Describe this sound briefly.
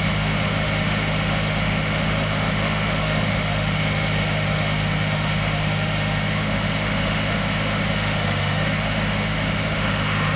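Kubota D902 three-cylinder diesel engine of a compact tractor idling steadily.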